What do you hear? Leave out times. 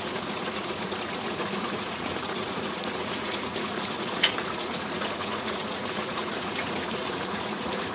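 Chicken curry simmering in a kadai: a steady bubbling hiss, with a few small pops.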